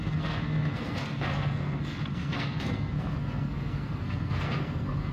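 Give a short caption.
Komatsu PC360LC excavator's diesel engine running steadily, with repeated crunches, clanks and scraping of building material as the machine demolishes the structure.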